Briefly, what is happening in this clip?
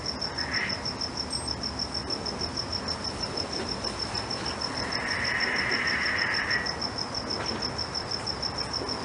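Night insects calling: a cricket trilling steadily on one high pitch throughout.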